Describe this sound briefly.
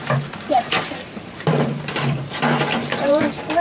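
Intermittent, indistinct voices with a few sharp clicks or knocks between them.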